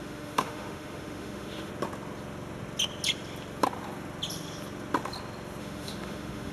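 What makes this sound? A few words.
tennis ball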